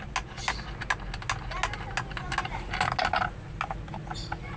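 Light plastic clicks and rattles of a steering wheel's wiring connector and trim being handled, with a louder clatter about three seconds in, over an even ticking of about three a second.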